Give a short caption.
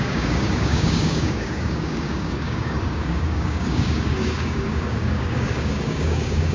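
Street traffic: vehicle engines running nearby over a steady roar of passing traffic, with a low engine hum throughout.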